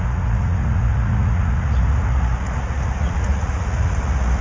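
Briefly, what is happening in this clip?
Steady road traffic rumble.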